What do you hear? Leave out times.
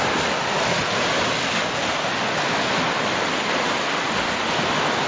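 Ocean surf: small waves breaking and washing up a sandy beach in white foam, a steady, continuous rush of water.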